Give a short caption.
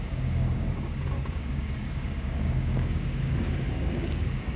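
Car engine running with road noise, heard from inside the car while it drives slowly in traffic with the windows open: a steady low hum under an even rush of noise.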